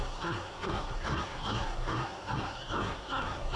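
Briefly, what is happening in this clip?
Ex-LNER B1 class 4-6-0 steam locomotive No. 61341 working a train, its exhaust beating in a steady, even rhythm.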